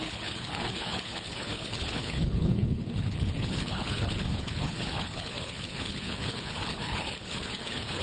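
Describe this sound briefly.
Heavy rain falling steadily as a freight train of container wagons rolls past.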